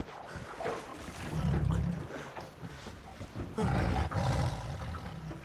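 Tiger growling low: one growl about two seconds in and a louder one starting about four seconds in.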